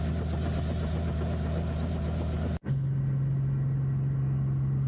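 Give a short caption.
Robinson R44 Raven II helicopter running on the ground, its Lycoming six-cylinder piston engine and rotor making a loud, steady noise heard from just outside the aircraft.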